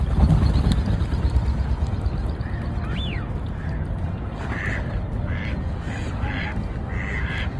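Mallard ducks quacking: a quick run of about six short quacks in the last three seconds, after a single high rising-and-falling whistled call about three seconds in.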